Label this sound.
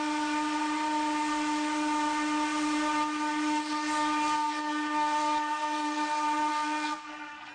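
steam whistle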